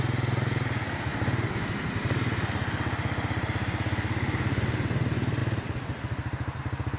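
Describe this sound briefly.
Road traffic on a flooded road: vehicle engines running close by with a loud, low rumble.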